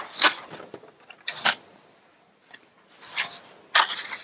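Sheets of painted paper handled and slid over a table: a few short, faint paper rustles, one near the start, one about one and a half seconds in, and a cluster in the last second and a half.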